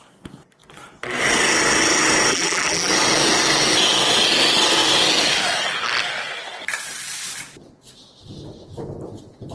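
Machine polisher running at low speed, working an aggressive scratch-repair compound into car paint. It starts abruptly about a second in, runs steadily for about four seconds, then dies away.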